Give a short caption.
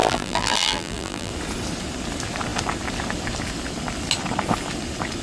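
A steel pot of broth with tofu bubbling at a steady boil. A few sharp clicks and knocks of handling at the pot break in.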